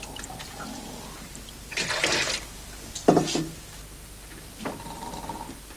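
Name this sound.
pouring water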